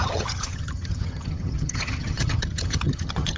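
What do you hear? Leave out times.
Handling noise as a small bass is unhooked by hand over a kayak: scattered clicks and taps.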